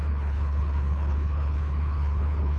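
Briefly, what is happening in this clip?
Komatsu D60P bulldozer's diesel engine running steadily with a deep hum and a thin steady whine above it.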